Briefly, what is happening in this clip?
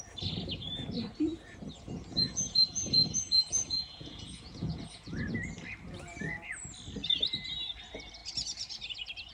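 Small songbirds chirping and singing on and off, in quick series of short, evenly spaced high notes, over scattered low thuds and rustles.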